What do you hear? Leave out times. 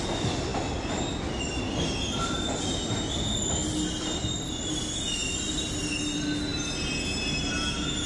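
New York City Subway 6 train running into the station.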